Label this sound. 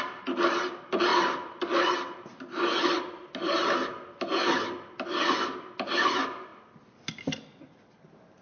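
file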